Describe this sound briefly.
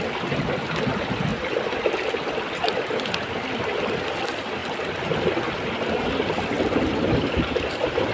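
A stream running steadily over rocks, a continuous rush of water, with a few light clicks.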